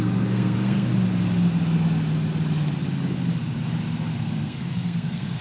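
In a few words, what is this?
vehicle engine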